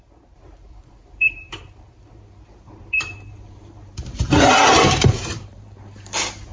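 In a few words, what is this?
stove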